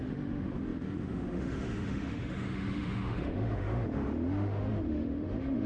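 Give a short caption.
Motocross dirt bike engine heard close from on board, revving up and falling back again and again as the rider accelerates, shifts and rolls off around the track.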